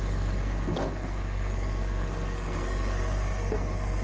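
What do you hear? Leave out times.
Side-loading garbage trucks running as their automated arms lift and tip wheelie bins. The engine rises and falls in pitch as it revs to drive the arm, with sharp knocks several times as bins hit the truck.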